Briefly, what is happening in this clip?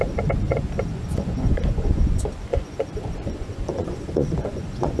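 Low rumble of wind and water around a small boat, with scattered light knocks and taps against the hull and gear.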